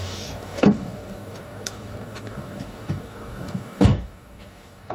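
A car's electric window motor runs with a steady low hum for about three seconds. Two heavy thumps come about a second in and about four seconds in.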